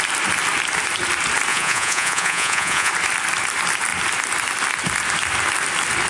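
Audience applauding, a dense and steady clapping that does not let up.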